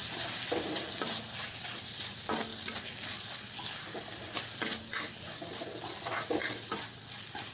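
Metal spatula stirring and scraping grated raw turmeric and peas around an iron kadhai, in irregular strokes over a steady low sizzle. The sizzle comes from the mixture frying in ghee that has begun to separate, the sign that the masala is cooking through.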